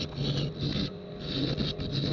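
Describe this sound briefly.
Wood lathe spinning an ash blank while a turning tool scrapes and cuts the wood in repeated passes, over the lathe's low hum.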